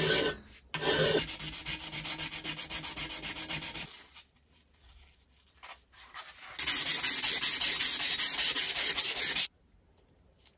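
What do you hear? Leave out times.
Brass pump barrel and collar being worked by hand with an abrasive. First come about six separate scraping strokes.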